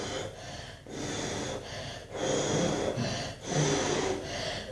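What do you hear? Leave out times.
Repeated puffs of breath blown through a homemade foam maker: a cut-off plastic bottle with a sock over its open end, soaked in shampoo and water, the air forced through the soapy sock to make foam.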